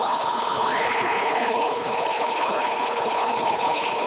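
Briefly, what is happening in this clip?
Inexpensive Kmart stick blender running at the bottom of a jar, its motor giving a steady whine, as the blade draws oil into egg yolk to emulsify aioli.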